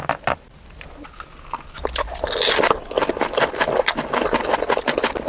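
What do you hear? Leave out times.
Close-up eating of pani puri (golgappa): crisp hollow puri shells crunching and wet chewing, heard as dense crackling clicks with swells of noise.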